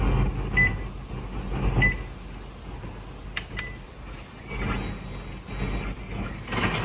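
Kyocera TASKalfa 4002i copier's control panel giving three short key beeps as the touchscreen and Start key are pressed, then the copier begins running faintly near the end.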